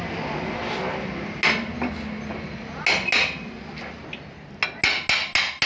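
Sharp metallic clinks and knocks as a refrigerator compressor's steel shell is handled on a metal workbench: a knock about one and a half seconds in, two more around three seconds, then four quick ringing taps near the end, about four a second.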